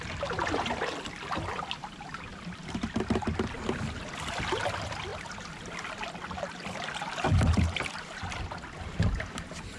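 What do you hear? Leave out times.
Kayak paddle strokes and water splashing as a kayak is worked hard through a river obstacle, with several dull thumps scattered through.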